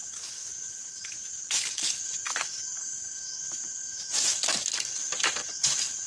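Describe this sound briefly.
Machete chopping small wooden sticks.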